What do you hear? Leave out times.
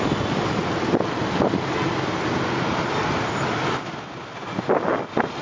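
Dense street traffic of motor scooters and cars passing close by, the engine noise swelling several times as vehicles go past.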